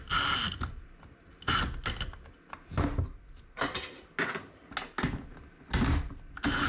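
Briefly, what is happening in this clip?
Milwaukee M18 cordless impact driver with a socket, tightening the bolts of a roof-rack mount.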